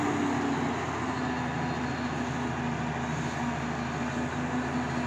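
JCB tracked excavator's diesel engine running steadily under load with a steady pitched hydraulic whine as the bucket works into a pile of soil; the tone drops slightly about a second in.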